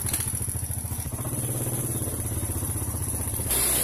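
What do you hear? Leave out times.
A few clicks as a key is worked into a motorcycle's ignition.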